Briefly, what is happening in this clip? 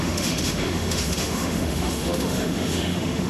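Nankai 6200-series electric train approaching slowly along the platform, a steady low rumble that fills the station.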